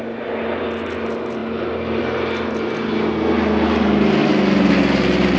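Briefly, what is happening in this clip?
Douglas C-47A Skytrain (DC-3) with its two Pratt & Whitney R-1830 Twin Wasp radial engines running in a low flypast.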